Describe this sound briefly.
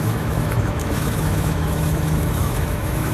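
Robotic lawn mower running across grass.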